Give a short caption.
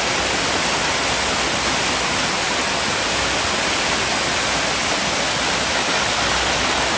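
Thin waterfall cascade splashing down a mossy rock face into a shallow pool: a steady hiss of falling water with no change throughout.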